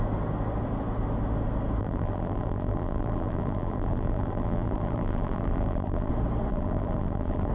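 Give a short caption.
Steady engine and road noise of a car driving, picked up inside the cabin by a dashcam.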